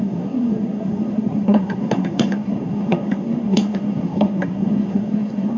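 A quick run of about eight sharp clicks over two and a half seconds, two of them louder, as the chrome knob of a faulty dimmer light switch is handled on its spindle.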